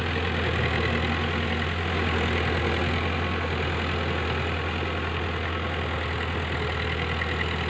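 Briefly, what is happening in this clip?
Powertrac Euro 55 tractor's diesel engine running steadily as it drives a rotavator through flooded paddy mud.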